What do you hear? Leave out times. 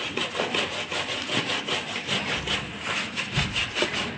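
Stiff antiquing brush scrubbing chalk wax into a painted MDF panel: rapid, repeated scratchy bristle strokes.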